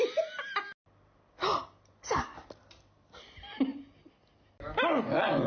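The end of a woman's laughter, then after a cut a dog sneezing twice in quick succession, about one and a half seconds in and again just over half a second later, with a smaller snort near four seconds. A drawn-out pitched vocal sound starts near the end.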